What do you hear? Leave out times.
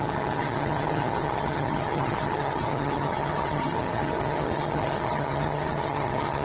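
MultiPro MMAG 600 G-TY inverter welding machine switched on but idle, with no arc struck: its cooling fan runs with a steady whir and a faint steady hum.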